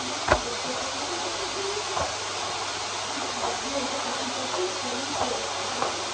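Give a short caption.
Samsung SC4140 canister vacuum cleaner running steadily at full suction as its floor brush is pushed back and forth over carpet. A few sharp knocks come from the wand and floor brush.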